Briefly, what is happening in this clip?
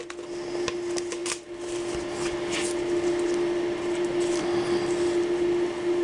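Protective film crackling as it is peeled off a cut acrylic panel, over a steady machine hum.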